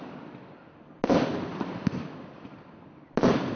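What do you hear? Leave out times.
SkyLine 'Extra Power' 30-shot firework cake firing.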